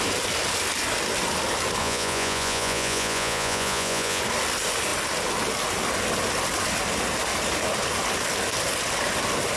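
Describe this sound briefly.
Fountain water jets shooting up and splashing back into a stone basin, with spouts on the plinth pouring into it: a steady rushing splash.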